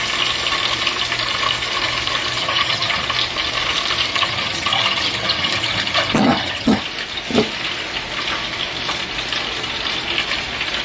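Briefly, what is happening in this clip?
Oil frying steadily in an electric deep fryer, a continuous sizzling hiss.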